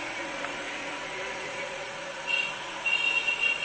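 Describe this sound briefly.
Horn tooting.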